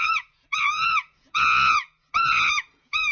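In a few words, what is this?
macaque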